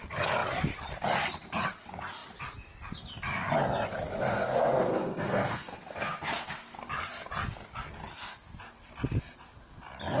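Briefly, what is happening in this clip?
A Labrador and a boxer-Labrador cross growling in play as they tug on a rope toy between them.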